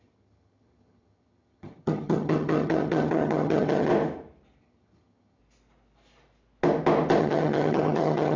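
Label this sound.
tool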